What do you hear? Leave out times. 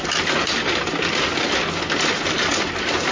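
Mahjong tiles clicking and clacking as players draw them, set them down and discard them onto the felt of an automatic mahjong table: a near-continuous patter of small sharp clicks, with a low steady hum underneath.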